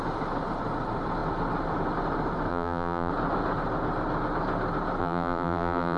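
Tipper truck's engine running steadily while its raised bed pours out a load of gravel, a continuous rushing of sliding stones over the engine's drone.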